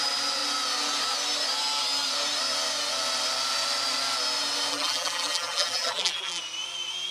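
Small quadcopter drone's motors and propellers whining loudly at a steady high pitch. About five and a half seconds in, the pitch drops to a lower steady whine as the motors slow.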